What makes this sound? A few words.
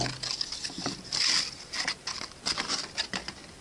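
wooden wheel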